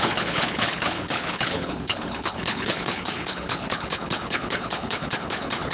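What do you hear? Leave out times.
Excavator-mounted hydraulic rock breaker pounding rock.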